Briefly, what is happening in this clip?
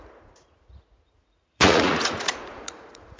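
Five shots from a Charles Daly 301 12-gauge pump-action shotgun.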